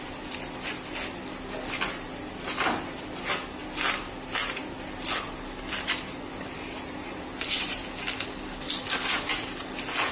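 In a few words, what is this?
knife chopping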